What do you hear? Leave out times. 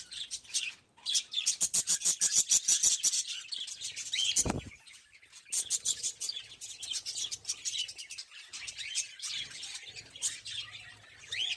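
A flock of budgerigars chattering continuously: many short rising chirps over a dense, fast warbling twitter.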